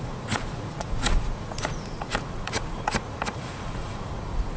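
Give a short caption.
A knife whittling a green hazel stick.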